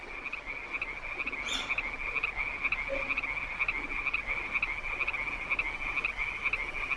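A frog's faint, steady trill on one high pitch, pulsing rapidly without a break. There is a brief high chirp about one and a half seconds in.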